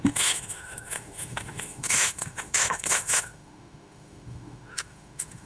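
Easter Egger hen scratching and pecking through dry fallen leaves and soil: irregular bursts of rustling, crinkling leaf litter, heaviest in the first half, then quieter with a couple of sharp pecking clicks.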